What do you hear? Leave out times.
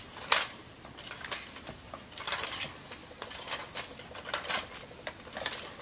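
Irregular clicks and rattles from a ring light being screwed onto its metal tripod stand.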